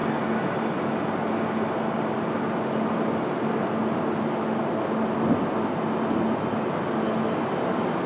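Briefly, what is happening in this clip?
Kintetsu 'Snack Car' limited-express electric train standing at the platform with a steady electric hum.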